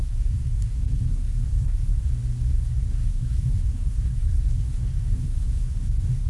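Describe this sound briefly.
Steady low hum of several held low tones that do not change, under even cassette tape hiss.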